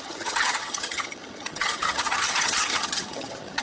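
Clatter and clicks of many Kalashnikov rifles and their kit as a squad drops in unison from standing to seated firing positions. It comes as a short rattle about half a second in, a longer rattle around two seconds in, and two sharp clicks near the end.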